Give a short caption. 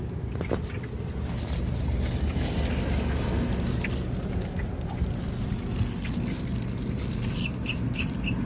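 Grackles giving short high chirping calls.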